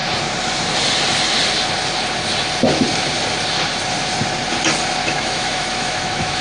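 Fire engine running steadily, with two sharp bangs, the first the loudest, about two and a half and four and a half seconds in.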